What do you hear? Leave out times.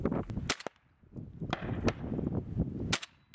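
Shotgun shots fired at flying doves.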